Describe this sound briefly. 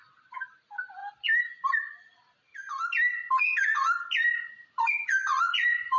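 Straw-headed bulbul (cucak rowo) singing its loud, bubbling whistled warble in several long bursts with short pauses between them.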